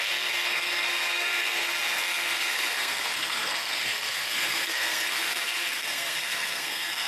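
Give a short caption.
OO/HO-scale model train running on track: the locomotive's small electric motor and the wheels of the trucks and brake van make a steady whir and rattle on the rails.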